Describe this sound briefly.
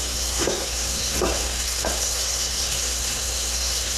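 Diced pork sizzling in a little oil in a pan, with a knife chopping onion on a wooden cutting board in sharp single knocks.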